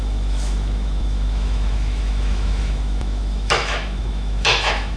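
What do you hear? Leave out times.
A kitchen knife cutting through a ripe plantain and knocking on a bamboo cutting board.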